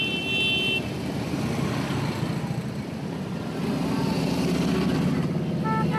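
A procession of motorcycles passing close by, their engines rumbling and growing louder as bikes go by about four seconds in and again near the end. Horns beep in quick series at the start and again near the end.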